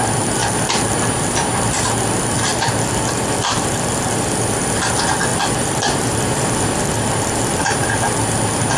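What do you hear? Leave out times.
Plastic Lego bricks clicking as they are handled and pressed together: a scattering of short, sharp, irregular clicks.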